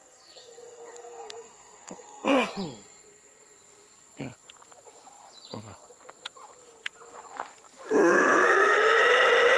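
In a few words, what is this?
human voice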